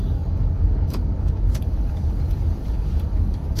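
Car cabin noise: a steady low rumble of the running car heard from inside, with a few faint sharp clicks.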